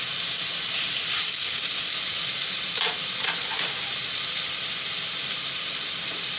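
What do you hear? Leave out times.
Chunks of pork cartilage searing in a frying pan with a steady sizzle, being browned on both sides.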